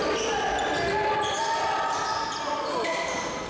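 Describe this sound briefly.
Basketball game sound in a large hall: a basketball bouncing on the hardwood court amid steady talk and shouts from players, coaches and spectators.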